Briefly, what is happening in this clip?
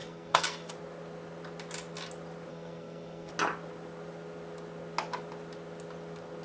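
Scattered light clicks and taps of a screwdriver and small screws on a PlayStation 4's plastic chassis as screws are taken out.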